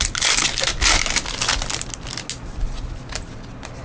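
Crimped foil wrapper of a Bowman baseball card pack being torn open and crinkled, with two sharp rips about half a second and a second in. After that come quieter crinkles and light clicks as the cards are handled.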